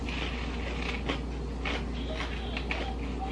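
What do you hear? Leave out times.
Close-up chewing and crunching of chili cheese Fritos corn chips, a run of short, uneven crackles, over a steady low hum.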